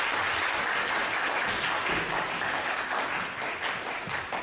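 Audience applauding, the clapping thinning and dying away toward the end.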